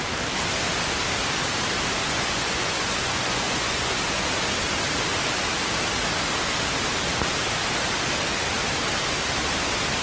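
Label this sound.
TV static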